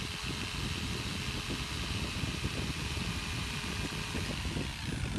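Bosch electric jigsaw running steadily, its blade cutting through a thin sheet panel.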